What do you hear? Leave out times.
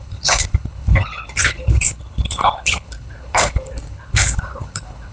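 Eating rice and curry by hand from a steel plate: fingers scraping and tapping the metal.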